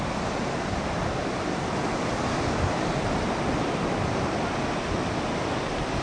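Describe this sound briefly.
Ocean surf breaking and washing up on a sandy beach: a steady rush of waves.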